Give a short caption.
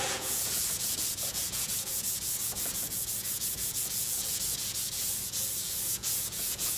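Hand sanding of a car's painted body panel with a 400-grit abrasive pad: quick back-and-forth scrubbing strokes that feather the paint edge into a transition zone for primer.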